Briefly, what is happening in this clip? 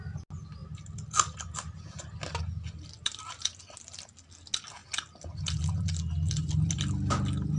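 Wet squishing and clicking of fingers mixing rice with kadhi on a steel plate, with chewing. A deep low rumble runs underneath.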